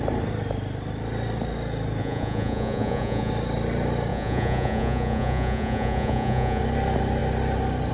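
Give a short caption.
Honda TRX 500 4x4 quad's single-cylinder four-stroke engine running steadily under way on a trail.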